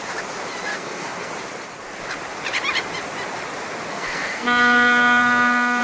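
A ship's horn sounds one long, steady blast starting near the end, over an even wash of sea ambience with a couple of faint high calls before it.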